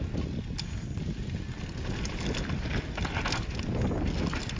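Mountain bike riding down a dirt downhill trail: a steady rumble of tyres over the ground and wind buffeting the microphone, with scattered knocks and rattles from the bike over bumps.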